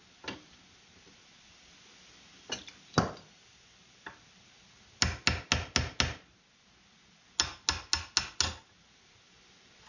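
Hammer tapping a connecting rod cap onto a tractor connecting rod held in a bench vise, seating the cap: two single taps, then two quick runs of about five taps each.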